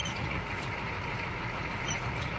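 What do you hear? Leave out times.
Chevrolet K5 truck's engine idling steadily.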